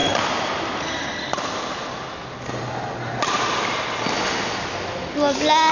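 Badminton rally sounds in an echoing sports hall: rackets striking the shuttlecock and court shoes squeaking on the floor.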